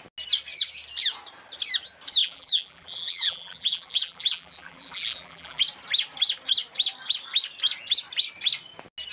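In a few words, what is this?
prinia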